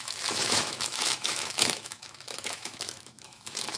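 Clear plastic bags of diamond-painting drills crinkling as they are handled and sorted, in irregular crackly bursts that ease off briefly a little before the end.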